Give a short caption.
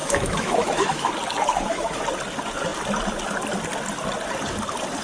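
Shallow river water trickling over rocks.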